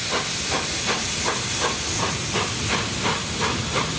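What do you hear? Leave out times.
Steam locomotive starting a passenger train: steady rhythmic exhaust beats over a loud hiss of steam from its open cylinder drain cocks.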